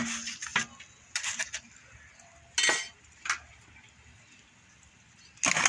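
Metal cookware being handled: a spatula and foil baking trays clinking and scraping on a metal tray in a few separate knocks, with a louder half-second scrape near the end.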